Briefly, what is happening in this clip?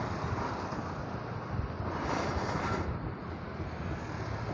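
Road traffic noise.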